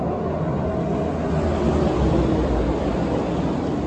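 A pack of NASCAR Cup Series stock cars' V8 engines running at speed on the oval, a dense, steady engine noise with a slight fall in pitch.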